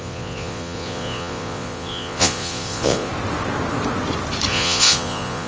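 Traditional bow shooting: a sharp crack and, half a second later, a thud, then a rising whoosh of an arrow in flight that ends in a loud double crack as it strikes.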